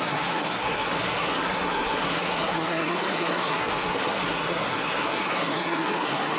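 Jet airliner engines running as a StarFlyer Airbus A320 rolls along the runway: a steady rush with a faint high whine underneath.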